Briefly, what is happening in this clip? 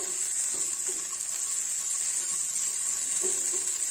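Sliced jackfruit seeds and onion sizzling in hot coconut oil in a nonstick frying pan, stirred with a wooden spatula that clicks against the pan a few times.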